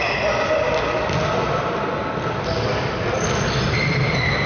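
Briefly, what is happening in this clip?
Indoor football in a sports hall: players' shoes squeaking on the court floor in many short high squeals, the ball being kicked and bouncing with sharp knocks, and players' voices calling out.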